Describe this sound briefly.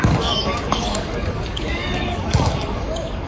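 Dodgeballs thudding during play, several separate hits on the court or on players.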